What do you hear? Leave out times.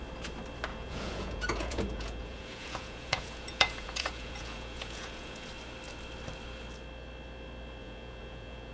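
Wooden chopsticks stirring minced pork filling in a ceramic bowl.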